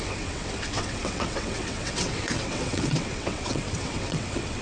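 Light, scattered clicks and ticks of a plastic mains plug and its cable being handled during rewiring, with one sharper click about halfway through.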